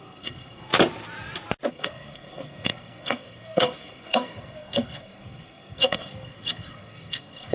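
A long wooden stick jabbed again and again into the ground at the base of a wooden power-line pole, tamping the soil: a string of sharp knocks, about two a second and unevenly spaced, loudest around the middle.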